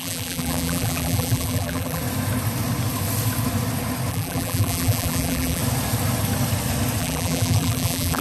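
Mushrooms and sausages sizzling in butter in a rectangular tamagoyaki frying pan, stirred with wooden chopsticks, over a steady low hum. A sharp tap sounds at the start and a couple of light clicks come near the end.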